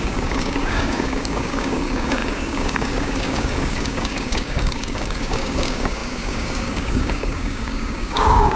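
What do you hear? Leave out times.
Hardtail mountain bike, an On-One Scandal, riding a dirt singletrack: steady tyre noise on dirt and gravel with many small clicks and rattles from the bike over bumps.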